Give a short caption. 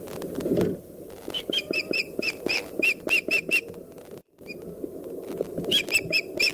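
Osprey calling over and over.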